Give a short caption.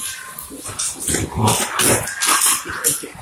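Rottweiler and pit bull play-fighting on a hardwood floor: dog sounds and scuffling in short, irregular bursts.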